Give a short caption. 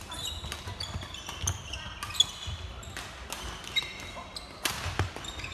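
Badminton doubles rally on a wooden sports-hall floor: sharp racket strikes on the shuttlecock and many short squeaks from court shoes, over the chatter of other players in a large echoing hall.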